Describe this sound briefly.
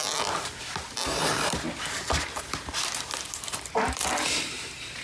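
Plastic shrink wrap being torn and crinkled off a cardboard trading-card blaster box. It comes in several rustling bursts.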